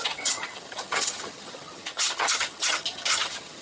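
Irregular sharp clicks and light metallic knocks, about eight in all, as metal parts and tools are handled at a Puch Maxi moped engine.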